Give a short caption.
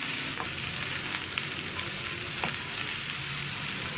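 Stir-fried cabbage, green pepper and carrot sizzling in a hot skillet, with a steady hiss, while being tossed with a wooden spoon and metal tongs.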